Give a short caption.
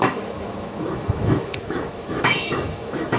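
Lid of an aluminium Panci Presto pressure cooker being seated and its side clamps fastened: a series of metal clanks and clinks, some ringing briefly.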